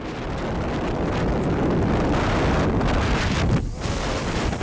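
Gale-force wind buffeting the microphone over heavy surf breaking and splashing against breakwater rocks. The loud rushing noise swells to its strongest about three seconds in, drops out for a moment just before four seconds, then picks up again.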